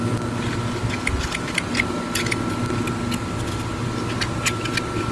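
Number 11 hobby knife blade scraping flash off the edge of a plastic model wing half: scattered short, irregular scratchy ticks over the steady whir of an air conditioner.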